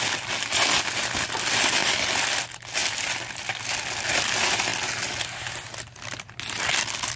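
Clear plastic jewelry bag crinkling as it is handled and opened to pull out a necklace: a dense run of crackles with a couple of brief pauses.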